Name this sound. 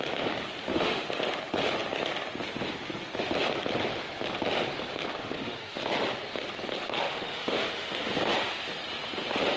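fountain firework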